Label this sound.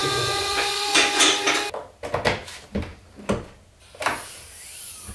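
car hatch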